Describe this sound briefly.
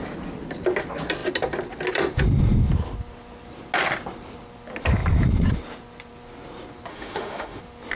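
Clicks, knocks and dull thumps of the Osborne 1's large main circuit board and chassis parts being handled and set in place.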